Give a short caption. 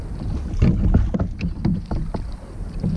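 Sounds aboard a fishing kayak: wind rumbling on the microphone, with many small clicks and knocks from the angler's tackle and movements on the hull.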